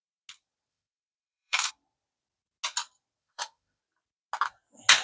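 Sharp plastic clicks and light rattles from handling a small clear plastic parts box holding reel shims, about six in all, the loudest near the end.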